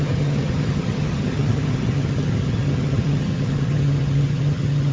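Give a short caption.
Cabin drone of a Beechcraft Baron B55's two six-cylinder piston engines and propellers in steady cruise flight: an even, constant hum made of several steady low tones.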